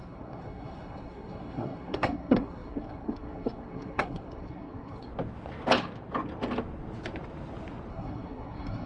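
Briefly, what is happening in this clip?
Power drill boring into a metal square tube with a resharpened twist bit, running in short bursts under load.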